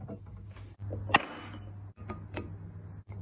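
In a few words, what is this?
ice in glass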